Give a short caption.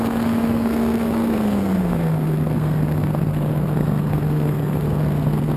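Electric motor and propeller of an E-flite Apprentice RC plane, heard from a camera on board: a steady whine with wind rushing over the microphone.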